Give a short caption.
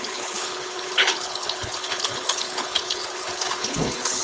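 Breaded cabbage rolls sizzling and crackling in shallow frying oil, a dense steady crackle over a faint steady hum.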